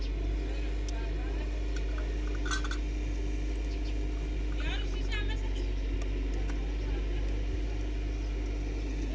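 A metal spoon clinks once against a glass jar about two and a half seconds in, over a steady low background hum. A short, high, wavering sound follows about two seconds later.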